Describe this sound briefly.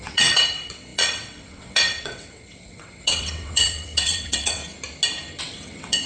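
Metal spoons clinking and scraping against ceramic plates as people eat, in irregular clinks.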